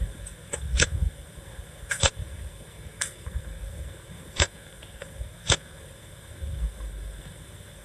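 Computer mouse clicking: a handful of short, sharp single clicks at irregular intervals, the loudest about 0.5, 2.1, 4.5 and 5.5 seconds in.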